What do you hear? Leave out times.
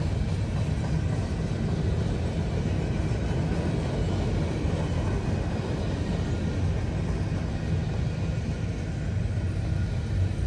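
Freight train rolling past with a steady low rumble.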